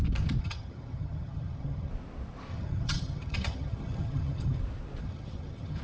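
Sharp clicks and clacks from a .22 rimfire rifle being shot and its bolt worked: a quick cluster near the start and another about two and a half seconds in, over low rumble.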